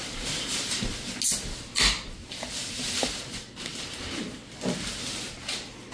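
Aluminium Busch Light beer can being cracked open: two sharp snaps of the pull tab and the release of gas, about half a second apart, followed by a few faint handling clicks.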